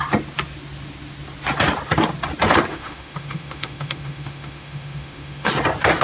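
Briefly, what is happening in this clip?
Handling of a VHS cassette and its cardboard sleeve.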